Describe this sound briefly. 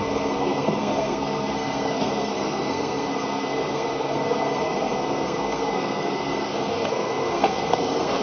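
Steam locomotive standing at the platform, a steady hiss of escaping steam with a low hum beneath it.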